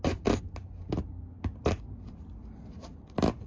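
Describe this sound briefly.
A folding knife slicing through taut tent canvas to cut a stove-jack hole: about a dozen short, sharp cutting snaps at uneven intervals over a low rumble.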